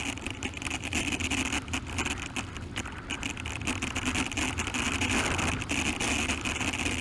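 Bicycle being ridden over a rough trail: a steady rushing noise with frequent clatter and knocks as the bike jolts over the ground.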